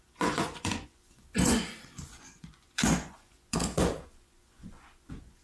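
A metal spoon scraping and knocking inside a plastic container of thick hot process soap paste, then the clatter of a stick blender being picked up and its metal shaft pulled off the motor: a series of short knocks and scrapes, the loudest about two and a half seconds in. The blender is not running.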